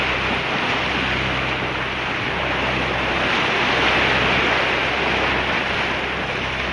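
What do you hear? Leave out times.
Bow wave and water rushing and hissing along the hull of a Tayana 55 sailboat under way, with wind buffeting the microphone. A low steady hum runs underneath.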